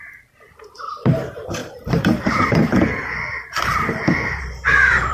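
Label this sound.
crow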